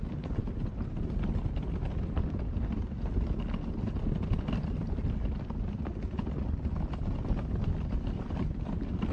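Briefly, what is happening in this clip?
Footsteps crunching on a packed dirt-and-gravel trail over a steady low rumble of wind and movement on a walking camera's microphone.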